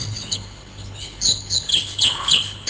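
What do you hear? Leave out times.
Birdsong, rapid high chirps and trills, as a looped recording.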